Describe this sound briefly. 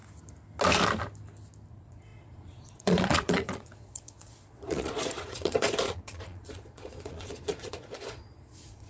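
Plastic toiletry bottles being handled and set down one by one into a clear plastic tub: about ten sharp clacks and knocks at irregular intervals, with softer rustling and tapping between, over a faint low hum.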